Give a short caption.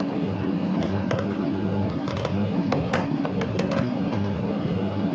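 Steady fan-like hum with a low electrical drone. Over it come a scatter of light, sharp clicks and taps, about a dozen.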